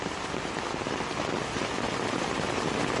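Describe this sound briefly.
Heavy rain pouring down and falling on an umbrella overhead, a dense steady hiss.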